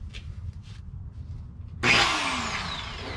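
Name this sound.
angle grinder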